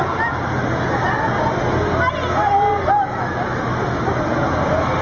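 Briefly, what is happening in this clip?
Steady babble of many children's voices, with scattered high shouts and squeals over the general chatter.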